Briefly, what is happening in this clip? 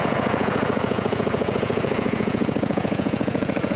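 CH-47 Chinook tandem-rotor helicopter flying overhead: the rapid, rhythmic beating of its two rotors with a high turbine whine that slides down in pitch.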